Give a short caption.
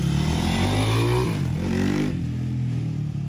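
EGL A17 300 dirt bike's single-cylinder four-stroke 300cc engine. It runs steadily.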